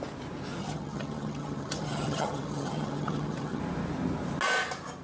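Knife blade scraping and cutting through cookie dough around a metal cookie cutter on a wooden cutting board: a steady rough rubbing with a few small clicks and one louder knock near the end.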